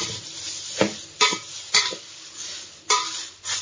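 A metal spoon stirring dry-roasted lentils, spices and curry leaves in a stainless steel bowl. The grains rattle and the leaves rustle, with about six sharp scrapes and clinks of metal on metal, some ringing briefly.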